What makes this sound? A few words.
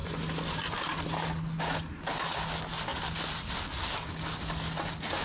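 plastic bag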